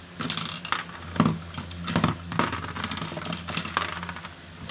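Marbles rattling and clicking inside a Lego-brick marble dispenser as it is shaken and its slider worked to free stuck marbles, with dispensed marbles clattering out onto a Lego baseplate. Irregular hard plastic clicks.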